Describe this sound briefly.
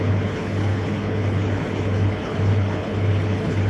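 Steady low machine hum with a drone that swells and fades in a slow, regular beat.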